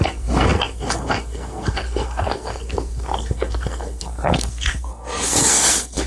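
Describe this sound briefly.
Close-miked eating of black-bean-sauce noodles (jajangmyeon): continuous wet chewing and mouth clicks.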